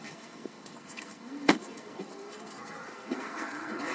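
Cardboard box and packaging handled as a 10-inch subwoofer is lifted out of its box: a sharp knock a little before halfway, then squeaky rubbing and rustling near the end.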